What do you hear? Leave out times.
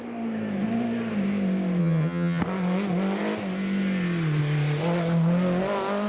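BMW M3 E30 Group A rally car's S14 four-cylinder engine running hard, its pitch rising and falling again and again as it revs up, shifts and comes off the throttle.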